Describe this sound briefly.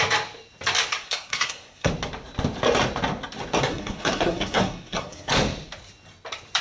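Knocks, scrapes and clatter of a split air-conditioner indoor unit being hooked onto its steel wall mounting plate and pressed into place. The knocks are irregular.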